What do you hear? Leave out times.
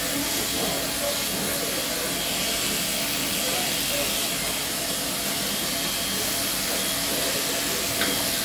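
Electric pet clippers running steadily as they trim a cocker spaniel's coat.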